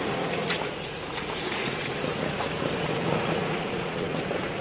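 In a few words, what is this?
vehicle engine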